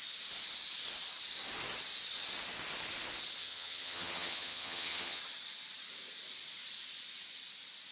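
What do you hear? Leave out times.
Pressurized spray hissing steadily on a car during a wax service, swelling and easing again and again as the stream moves.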